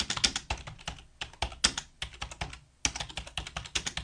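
Typing on a computer keyboard: a fast, irregular run of key clicks, with a brief pause a little past halfway.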